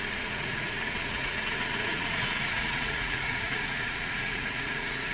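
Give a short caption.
A 390cc single-cylinder four-stroke kart engine running at speed through a lap, with a steady engine note.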